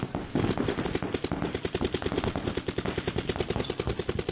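Paintball markers firing a rapid, unbroken stream of shots, many a second, as in an all-out firefight during a tournament point.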